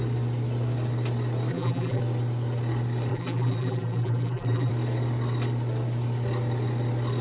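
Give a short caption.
Steady low drone of a car heard from inside the cabin, engine and road noise.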